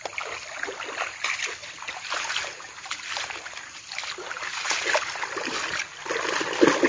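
Water sloshing and splashing in uneven bursts as someone wades step by step through a shallow river.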